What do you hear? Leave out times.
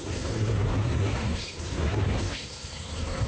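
Freight train of crude-oil tank cars rolling past, the cars and wheels rumbling and clattering steadily on the rails, with a faint high wheel squeal now and then.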